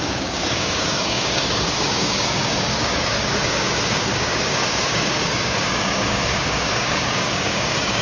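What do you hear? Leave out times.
Small waterfall pouring over a rock ledge into a pool: a steady rush of falling water.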